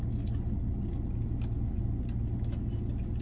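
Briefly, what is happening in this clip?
Steady low hum of the car running while parked, heard inside the cabin, with many small wet clicks and smacks of eating a chicken wing and licking fingers close to the microphone.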